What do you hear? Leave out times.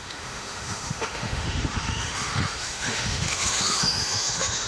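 Radio-controlled race cars running on a dirt track, their motors whining and rising in pitch as they accelerate past, over a steady hiss.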